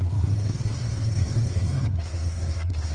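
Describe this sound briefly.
Makita cordless drill run in short, stop-start bursts with its bit pressed against a thin-walled metal gas canister.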